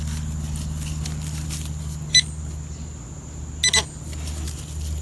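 Handheld metal-detecting pinpointer beeping at a target in the dig hole: one short beep a little over two seconds in, then two quick beeps about four seconds in, signalling metal close to its tip. A low steady hum runs underneath.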